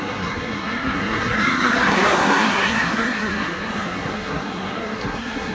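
Road traffic with a vehicle passing close by, swelling to its loudest about two seconds in and then fading back to a steady traffic hum.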